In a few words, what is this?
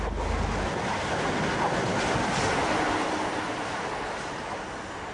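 train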